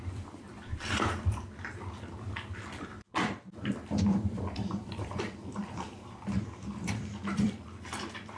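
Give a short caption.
Pit bull eating raw food close to a microphone: irregular wet smacks, licks and crunches of chewing, in uneven bursts.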